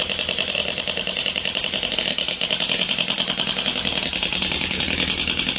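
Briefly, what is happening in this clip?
OKMO R30 miniature Panhead-style V-twin four-stroke gasoline model engine running steadily, a fast, even popping rattle from its small cylinders and exhaust.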